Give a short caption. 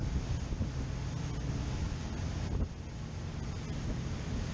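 Motor yacht running at speed: a steady low engine drone under the rush of the churning wake and wind buffeting the microphone.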